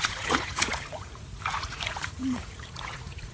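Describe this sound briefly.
Hands splashing and sloshing in shallow muddy paddy water while groping for fish: scattered small splashes and trickles.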